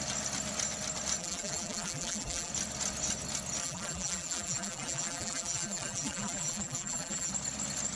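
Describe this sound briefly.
Tractor engine running under load while a Turf Pride DSA-7000 deep-tine aerifier punches its coring tines into turf, a rapid, steady mechanical clatter.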